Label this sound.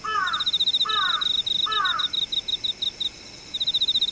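crickets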